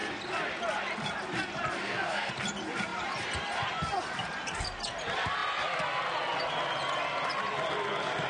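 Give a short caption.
Basketball game sound in an arena: a basketball bouncing on the hardwood court, with continuous crowd noise and voices.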